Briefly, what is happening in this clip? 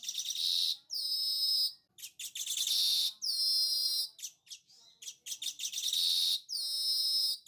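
Weaver birds calling.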